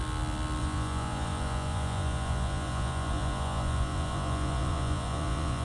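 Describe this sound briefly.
Cartridge tattoo machine with a three-round liner needle running with a steady electric buzz while lining a stencil.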